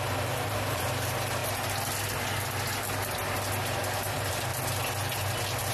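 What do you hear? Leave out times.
Steady low hum and rushing noise from the stove under a large aluminium cooking pot.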